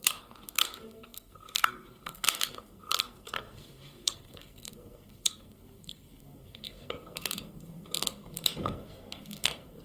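Snow crab legs being cracked and eaten close to the microphone: irregular sharp cracks and crunches of shell with chewing in between.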